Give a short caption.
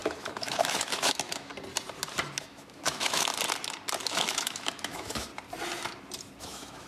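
Hand-crafting noises from materials being worked by hand.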